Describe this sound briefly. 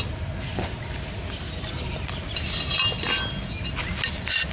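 A knife whittling a thin bamboo stick.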